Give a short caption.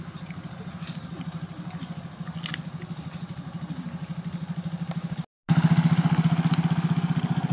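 Small motorcycle engine running steadily.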